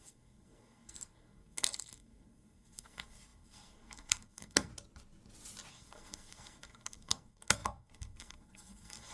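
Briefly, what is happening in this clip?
LEGO 1×4 plates being handled and pressed together by hand: irregular sharp clicks and snaps with light rustling in between, a few snaps much louder than the rest.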